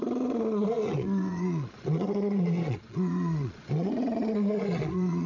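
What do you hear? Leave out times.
Male African lions roaring.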